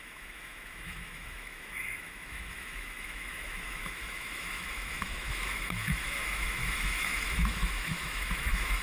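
Whitewater rapids rushing, growing steadily louder as a canoe runs into the big waves, with water splashing and buffeting against the canoe's bow and the microphone from about halfway in. A single sharp knock comes about five and a half seconds in.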